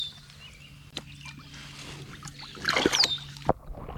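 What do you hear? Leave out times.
A kayak being paddled.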